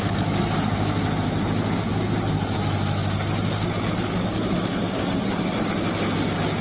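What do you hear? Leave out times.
Ferguson TO-30 tractor's Continental gasoline engine running steadily as the tractor is driven.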